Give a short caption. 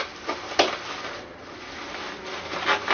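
Plastic bubble wrap crinkling and rustling in irregular crackles as it is worked loose and pulled out of a packed 3D printer's frame.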